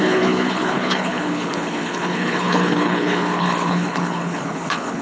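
Small plastic clicks of a Canon EOS M6 mirrorless camera being handled as a memory card goes into its bottom battery-and-card compartment, with one sharp click about four and a half seconds in. A steady low hum with several overtones runs underneath.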